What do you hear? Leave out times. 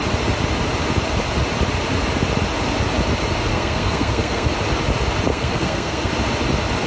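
Steady road and engine rumble heard from inside a moving car's cabin, with no distinct events.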